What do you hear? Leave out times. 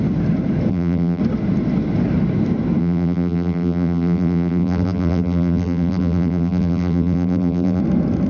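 Steady, loud cabin noise of a Boeing 737-700 with CFM56-5B engines touching down and rolling out on the runway, with spoilers raised.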